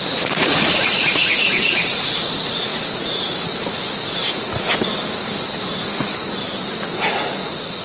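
Summer woodland ambience: a steady high-pitched insect drone, with one sharp knock about half a second in and a few fainter clicks around five seconds. The whole sound gradually fades down.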